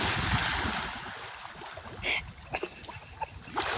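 A person diving headfirst into a swimming pool fully clothed: a sudden splash right at the start, with water churning and settling over the next second or so. Splashing picks up again near the end as he swims.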